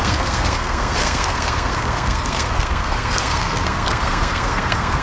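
Steady outdoor ambience over canal water, mostly a low rumble of wind on the microphone with a faint wash of water, and a few light ticks.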